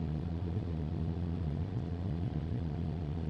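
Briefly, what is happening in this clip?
Steady low rumble of a vehicle's cabin noise, even and unchanging throughout.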